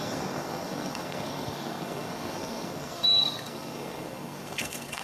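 TCL TAC-07CS/D split air conditioner's indoor unit running, with a steady fan and airflow hiss. About three seconds in, the unit gives one short high beep, the way such units acknowledge a remote command. A few faint clicks follow near the end.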